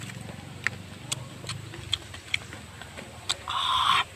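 Eating grilled catfish by hand: scattered sharp clicks and smacks from the mouth and fingers, with a short rustle of handling the fish on a banana leaf about three and a half seconds in.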